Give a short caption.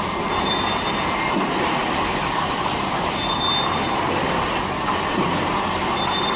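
Rotary goat milking parlour machinery running: the steady mechanical noise of the turning platform and milking equipment.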